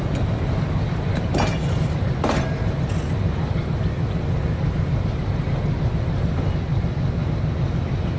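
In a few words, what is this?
train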